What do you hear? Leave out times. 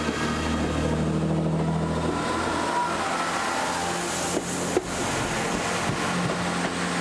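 Class 165 diesel multiple unit running along a station platform: a steady drone from its underfloor diesel engines over wheel and rail noise.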